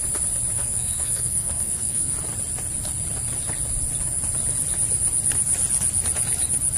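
Insects trilling: a continuous high-pitched, rapidly pulsing buzz, over a low rumble.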